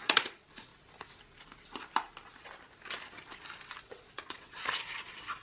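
Small cardboard gift box being opened and handled, with crinkling of its shredded paper filling. There are intermittent rustles and two sharp cardboard taps, one about half a second in and one near the end.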